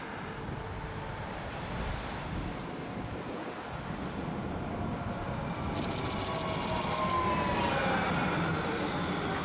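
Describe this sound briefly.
Modern low-floor electric trams moving through a stop: the traction drive whines, rising and falling in pitch as one tram pulls away and another rolls in braking, over a steady rumble of wheels on rail.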